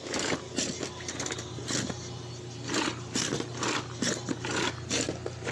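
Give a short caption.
Electric food chopper running, its steel blades chopping food in a glass bowl: dense rapid clicking and scraping over a low motor hum. The sound breaks off and changes abruptly several times.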